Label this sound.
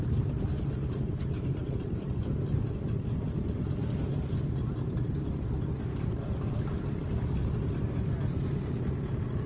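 outboard motor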